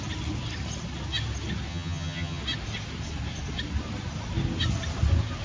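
Outdoor field ambience: short, high chirps scattered irregularly over a low rumble, with a few louder low bumps near the end.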